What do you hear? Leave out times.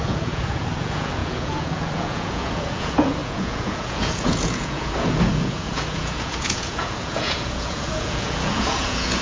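Steady rumble of street traffic and busy market bustle, with a few short, sharp knocks and clatters and faint voices.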